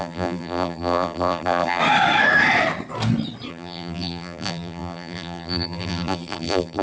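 A rooster crowing once, starting about half a second in and lasting about two seconds. A few light clicks follow near the end.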